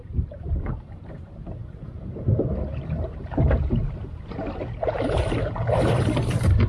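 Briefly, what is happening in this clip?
Creek water splashing and sloshing in irregular bursts.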